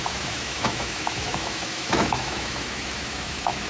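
Chopped carrots, celery and green onions sautéing in a pan: a steady, soft sizzle, with a few light clicks here and there.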